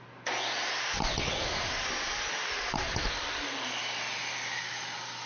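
Biscuit joiner (plate joiner) starting up with a whine and cutting biscuit slots into a maple table-edging board. Two plunges about a second and two and a half seconds in, each opening with sharp knocks, then the motor's pitch slowly falls as it runs down.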